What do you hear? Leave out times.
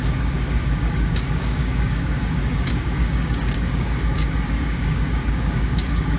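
Steel hand scaler ticking and scraping against a dog's teeth as tartar is cleaned off, in short scattered clicks, over a steady low hum.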